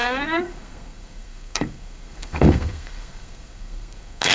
A wardrobe's wooden door opening with three different creaking/squeaking sounds, recorded on Zoom H2.